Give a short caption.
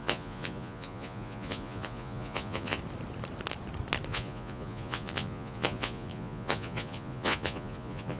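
Wood fire crackling.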